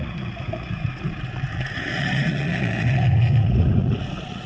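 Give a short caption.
Muffled underwater water noise around the camera.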